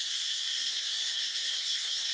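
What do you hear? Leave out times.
A steady, high-pitched insect chorus hissing without a break from the forest canopy.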